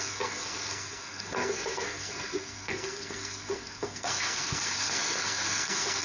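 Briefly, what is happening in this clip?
Chopped onion sizzling in hot oil in a non-stick wok, stirred with a wooden spatula that scrapes and taps against the pan.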